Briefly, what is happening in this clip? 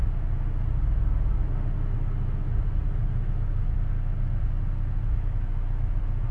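Steady low rumble of a car engine idling, with no sudden events.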